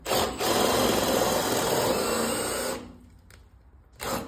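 FLEX cordless drill boring a hole through a timber ceiling joist, running steadily for about three seconds after a brief stop just after it starts, then stopping. The bit is not yet through the wood.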